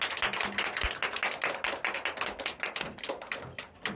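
Applause from a small audience, the separate claps distinct and packed close together, several a second.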